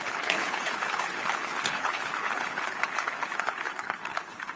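A crowd applauding, many hands clapping at once, dying away near the end.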